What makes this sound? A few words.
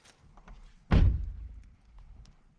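car door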